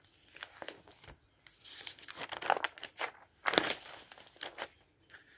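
Pages of thin glossy supermarket advertising folders being turned and handled: irregular papery rustling and crinkling, with a sharp snap right at the start and the loudest rustle about three and a half seconds in.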